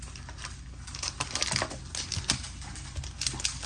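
Trading cards being handled and set down on a playmat: scattered light clicks and taps of card stock, busier about a second in and again near the end.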